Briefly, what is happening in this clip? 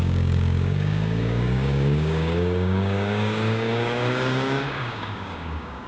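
1991 Mazda Miata's 1.6-litre inline-four running through a Borla cat-back exhaust as the car pulls away and accelerates.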